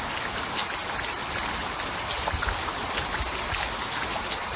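Light rain falling on garden plants, an even patter with many small scattered drop ticks. A steady high-pitched tone sits underneath.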